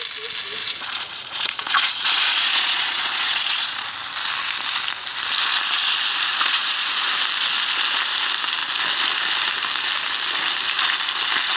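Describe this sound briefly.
Chicken wings frying in hot oil in a metal pan: a steady sizzle with a few sharp pops.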